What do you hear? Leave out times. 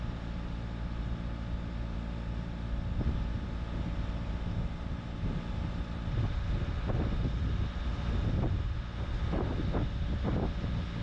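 Bobcat T66 compact track loader's diesel engine running steadily while its raised lift arms hold a sign.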